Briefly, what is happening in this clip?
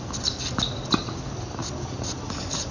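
Tennis rally on an outdoor hard court.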